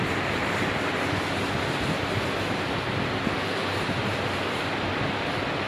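Steady hissing background noise with no distinct events: room noise with no voice.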